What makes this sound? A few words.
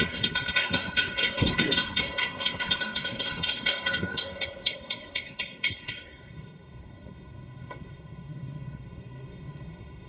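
crossing bell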